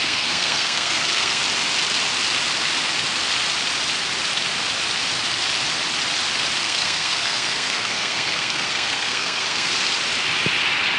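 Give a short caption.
Steady rain falling on a street, an even hiss with no break.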